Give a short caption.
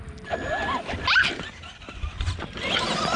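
Traxxas short-course RC truck's electric motor whining as it accelerates.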